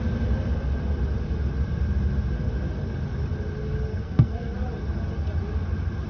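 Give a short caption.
City street traffic at an intersection: car and van engines running, a steady low rumble with engine tones drifting up and down.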